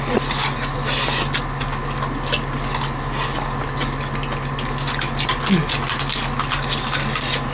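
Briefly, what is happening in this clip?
Close-miked eating sounds: chewing and slurping spicy rice cakes and noodles.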